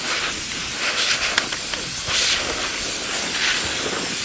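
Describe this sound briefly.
Compressed-air hose blasting a jet of sand and dirt.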